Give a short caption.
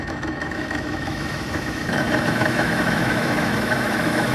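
Bench drill press motor running steadily while its Forstner bit bores through a slice of bread.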